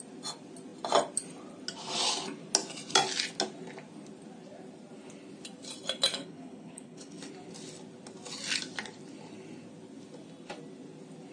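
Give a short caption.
A spoon scraping and clinking against a ceramic bowl and a glass jar as thick pickle is scooped from the bowl into the jar, in irregular clinks and short scrapes.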